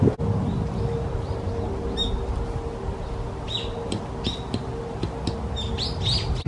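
Small birds chirping in short calls, more often in the second half. Underneath is low rustling from heavy canvas tent fabric being handled on leaf litter, with a louder burst of it near the end.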